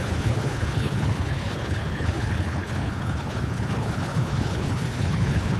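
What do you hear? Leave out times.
City street traffic of motorbikes and cars passing, a steady rumble.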